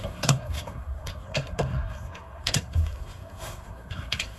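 Irregular light metallic clicks and taps of a wheel brace and socket being worked on car wheel nuts as they are loosened.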